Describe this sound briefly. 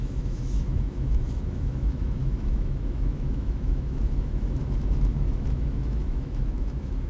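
Car cabin noise while driving: a steady, loud low rumble of engine and tyres on the road.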